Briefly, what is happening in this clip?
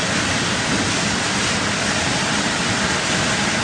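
Milestone seed potato cutter line running steadily, with its conveyor carrying cut seed pieces: a dense, even mechanical noise that holds level throughout.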